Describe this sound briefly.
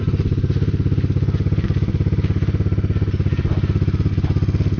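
Dirt bike engine idling steadily with a fast, even putter.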